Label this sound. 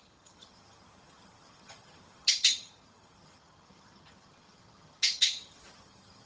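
clicker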